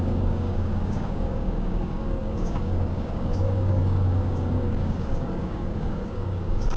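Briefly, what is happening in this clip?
Mercedes-Benz Citaro city bus under way.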